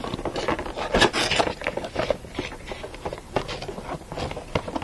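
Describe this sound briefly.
Hands handling a football helmet, visor hardware and packaging.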